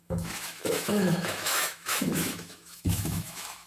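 Handling noise as a painted canvas is lifted off wooden support bars: rustling and scraping against the plastic table sheet, in several rough bursts with a short falling squeak about a second in.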